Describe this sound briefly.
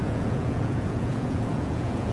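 Steady road noise inside a moving car's cabin: tyre rumble and engine hum while driving along a highway.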